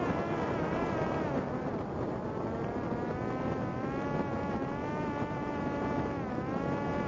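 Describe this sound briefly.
Parrot Disco fixed-wing drone's electric motor and rear pusher propeller whining in flight over a rush of air.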